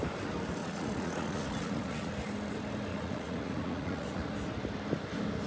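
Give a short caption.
Busy city street ambience: steady traffic noise with a low engine hum, and wind buffeting the microphone.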